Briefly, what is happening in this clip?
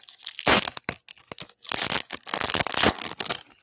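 A foil Pokémon booster pack wrapper being torn open and crinkled in the hands.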